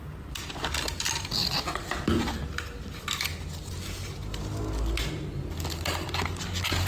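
Unboxing handling noise: clear plastic bags crinkling and rustling, with irregular sharp clicks and light knocks as cables and parts are lifted out of a cardboard box.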